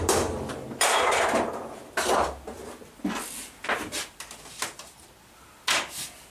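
Hammer blows on wood: two quick strikes at the start, a longer clattering knock about half a second in, then sparser, lighter knocks with one sharp knock about five and a half seconds in.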